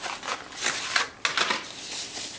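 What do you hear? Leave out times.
Cardboard and paper packaging rustling and scraping, with a few light clicks, as the e-file handpiece and its coiled cord are pulled out and unwrapped.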